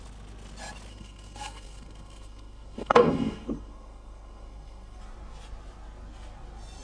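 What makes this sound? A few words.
cloth rubbing wood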